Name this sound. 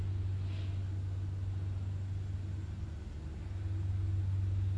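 hum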